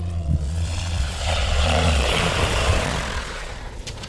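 Electric RC helicopter (Goblin RAW 500) coming in to land. The motor and rotor tone slides down in pitch, and a loud rush of rotor blades swells in the middle as it comes down close, then fades as the rotor winds down.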